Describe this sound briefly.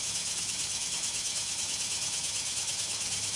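Steady high hiss with a faint low hum underneath, unchanging throughout.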